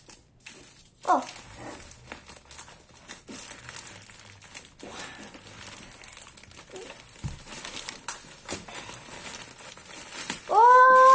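Thin plastic bag crinkling and rustling with scattered crackles as it is tugged off a boxed appliance. A brief falling voice sound comes about a second in, and a loud, steady held vocal note sounds near the end.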